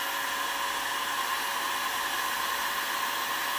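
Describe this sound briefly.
Bosch Professional GHG 23-66 heat gun running at maximum airflow: a steady rush of air from its fan, with faint steady tones under it.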